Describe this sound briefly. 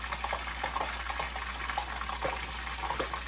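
Milkfish frying in hot oil in a pan covered with a glass lid: a steady sizzle with frequent spitting crackles and pops.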